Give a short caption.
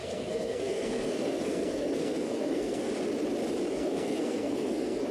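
Newag Impuls 35WE electric multiple unit passing close.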